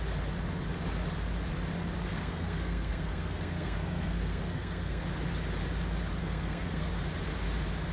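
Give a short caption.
Water rushing and churning through an artificial standing surf wave right beside the camera, a loud, steady noise with a steady low hum underneath.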